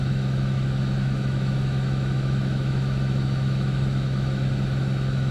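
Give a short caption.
Piston engine and propeller of a high-wing light aircraft in flight, a steady drone with a strong low hum that does not change.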